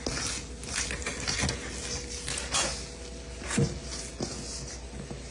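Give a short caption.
A hand mixing flour into soft dough in a stainless steel bowl: dry rubbing and squishing, with a few dull knocks against the bowl.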